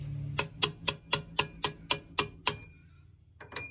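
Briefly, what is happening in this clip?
Hammer blows on a 55 mm socket and extension bar, driving a new rear axle oil seal into a Suzuki Jimny's axle housing. A few single ringing metallic strikes come first.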